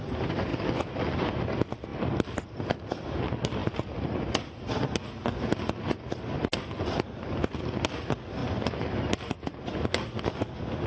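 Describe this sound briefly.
Aerial firework shells bursting in a dense barrage: many sharp bangs in quick succession over a continuous rumble, with no let-up.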